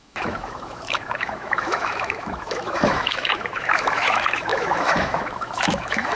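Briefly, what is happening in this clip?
A kayak being paddled.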